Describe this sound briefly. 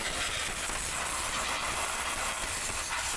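Pressure washer jet hissing steadily as it blasts water onto a drum brake's shoes, wheel cylinder and hub, with water splashing off the parts.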